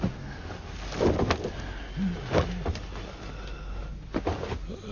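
A scuffle: a series of dull thumps from blows and bodies at irregular intervals, with a man's short groan about two seconds in.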